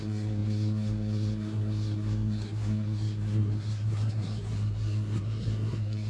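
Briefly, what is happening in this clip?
A steady low mechanical hum, like a motor running at constant speed, holding one pitch throughout.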